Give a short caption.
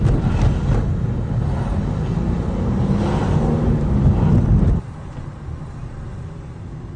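Cars and a van driving over a level crossing close by, engine and tyre noise building to a loud pass-by with engine notes rising and falling.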